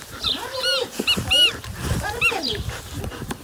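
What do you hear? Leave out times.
Bernese Mountain Dog chewing a rubber chicken squeaky toy, squeezing out a series of squeaks.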